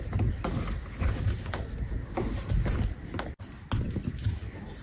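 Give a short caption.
Hands kneading soft pizza dough, pressing and working it: a run of soft, uneven thuds at an irregular pace.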